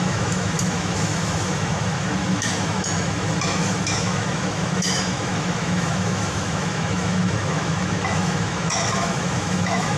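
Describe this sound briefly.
A utensil clinking and tapping against a frying pan and a ceramic plate as seared scallops are lifted from the pan onto the plate, about a dozen light clicks spread through. A steady hiss and low hum run underneath.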